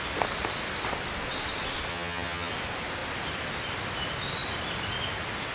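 Steady, faint rush of a river flowing nearby, with scattered high bird chirps over it and two footsteps crunching on gravel in the first second or so.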